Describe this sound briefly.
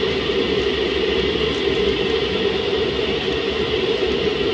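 Pot boiling under a glass lid on a lit gas burner: a steady rushing, bubbling noise.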